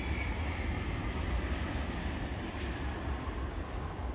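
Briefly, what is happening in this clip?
Jet airliners landing close by: a heavy engine rumble with high turbine whines that slide down in pitch as each plane passes.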